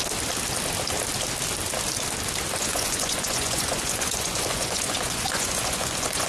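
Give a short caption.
Meltwater dripping from the icicles of a frozen waterfall: a faint, irregular patter of many small drops.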